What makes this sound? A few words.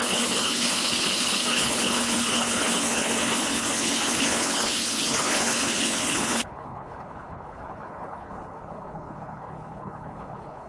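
pressure washer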